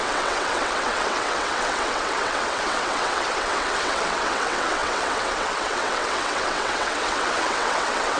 river Drava, Loka - black river, white stones ...